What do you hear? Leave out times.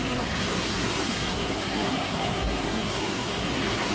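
A steady low hum under an even hiss, with no distinct events: continuous background room noise.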